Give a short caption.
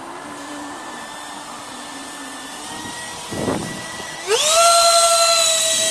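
Twin 65 mm E-flite electric ducted fans, driven by brushless motors, whining as the foam RC jet flies.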